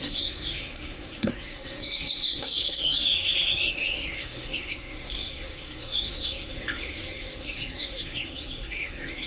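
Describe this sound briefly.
A songbird sings phrases of fast, high trills several times over.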